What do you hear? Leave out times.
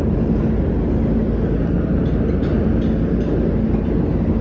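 An engine runs steadily, giving a dense low rumble with a constant hum.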